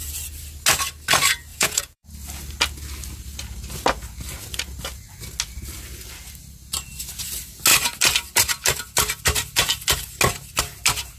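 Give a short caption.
Chopping with a blade: a few scattered blows.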